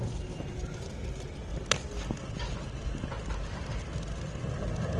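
Homemade rocket packed with mixed firecracker powder burning in a glass bottle, its flame and smoke pouring from the base without lifting off. One sharp crack about two seconds in, and the burning grows louder near the end.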